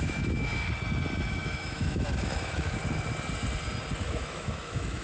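Radio-controlled scale Bell 412 helicopter (Roban Super Scale 800 size) in flight, its rotors and drive giving a steady high whine over an uneven low rumble, growing slightly fainter.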